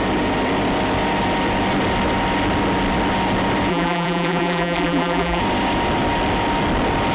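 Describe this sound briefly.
Case 446 garden tractor's 16 hp Onan twin-cylinder engine running loud and steady under throttle, with the mower deck engaged and cutting grass. A steady high whine sits over the engine note.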